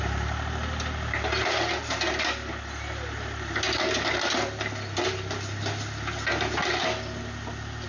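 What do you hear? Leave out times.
Hitachi EX30 mini excavator's diesel engine running steadily, its note changing a few times as it works, with repeated metal clanks and scrapes from the bucket and arm digging into stony dirt.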